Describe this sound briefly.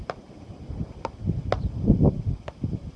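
Beach tennis paddles striking the ball in a fast volley exchange.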